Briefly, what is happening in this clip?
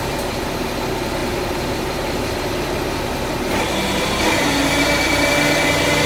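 Heavy truck engine running steadily, most likely the crane truck's diesel working the crane.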